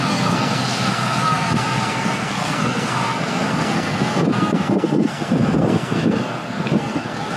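Tractor engine running steadily under way, with a faint high whine, while towing an empty tipping trailer. About halfway through comes a burst of irregular clunks and rattles, the loudest sounds here, lasting around two seconds.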